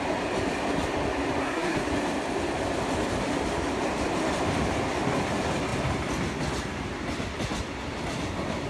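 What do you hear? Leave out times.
Freight train passing close by.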